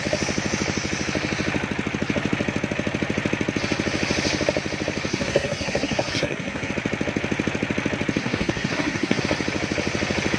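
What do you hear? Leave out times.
Engine-driven circular saw bench running steadily while ripping planks of waru (sea hibiscus) wood.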